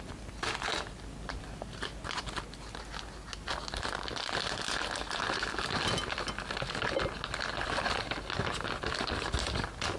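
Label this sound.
plastic bag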